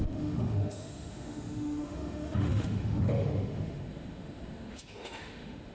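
Multi-cylinder deep drawing press line and its automatic feeder working: a steady machine hum that stops about two seconds in, with clunks and sliding mechanical noises, a hiss about half a second in, and clicks near the end.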